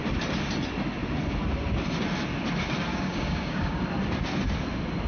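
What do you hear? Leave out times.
Passenger train running, heard from aboard: a steady low rumble of wheels on rails with irregular clacks as the wheels cross rail joints and points.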